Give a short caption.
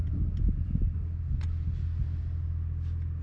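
Kubota 5040 tractor's diesel engine idling steadily.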